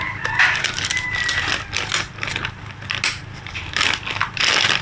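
Plastic bag of wheat flour being opened and handled, its plastic crinkling and rustling in quick irregular crackles over a steady low hum.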